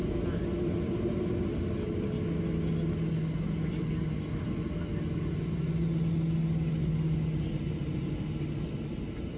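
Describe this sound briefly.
Steady cabin rumble of a Boeing 737-700 taxiing, its CFM56-7B engines at idle thrust.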